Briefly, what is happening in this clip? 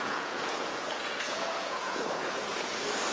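Ice hockey skates scraping and carving on a rink's ice during play, a steady rushing noise that echoes in the arena hall.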